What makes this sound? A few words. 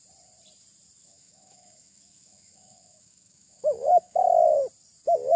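dove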